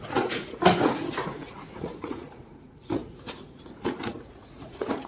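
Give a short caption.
Nylon duffel gym bag being handled: irregular fabric rustles and scrapes with several light clicks and knocks.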